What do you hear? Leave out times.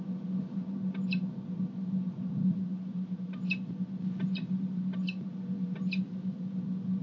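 Male peregrine falcon giving ee-chip calls, the pair's nest-ledge courtship call: short, sharp high chips in irregular runs.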